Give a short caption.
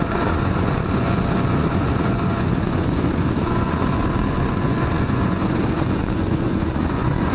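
Honda CB650F inline-four engine running at road speed.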